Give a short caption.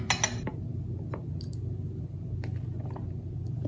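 A small kitchen knife cutting through a ripe stone fruit on a ceramic plate: soft wet slicing sounds.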